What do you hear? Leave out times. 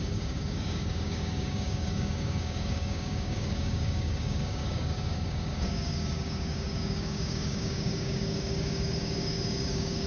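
Helicopter cabin noise in flight: the steady drone of the engine and rotor.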